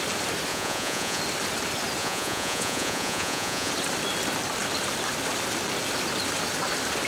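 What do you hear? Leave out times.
Steady rain falling on leaves and surfaces: an even hiss with scattered drop ticks and a few louder single drips now and then.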